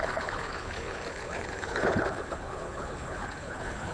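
Steady low rush of a flowing river, with a couple of light knocks from the fishing rod being handled, one at the start and one about two seconds in.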